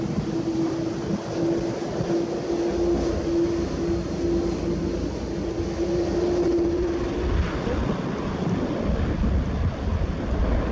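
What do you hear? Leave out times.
Airbus A330-300 jet engines at takeoff power as the airliner rolls down the runway and lifts off.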